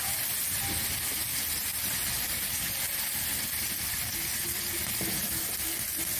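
Diced potatoes sizzling and bubbling in oily spiced masala liquid in a metal kadai, a steady sizzle with a few sharp pops about two-thirds of the way through.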